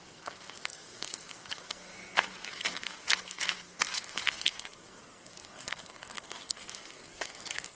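Footsteps crunching on loose gravel and pebbles, an irregular run of crunches that is busiest through the middle of the stretch.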